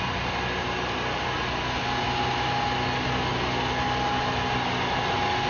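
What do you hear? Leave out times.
Engine of a small 15-inch-gauge diesel locomotive running steadily as it moves slowly along the platform line, with a constant low hum and a faint steady whine.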